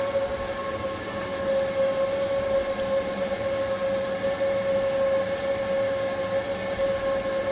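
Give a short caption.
EG4 6000XP solar inverters' cooling fans running flat out under near-overload: a steady, loud rushing hiss with a constant high whine.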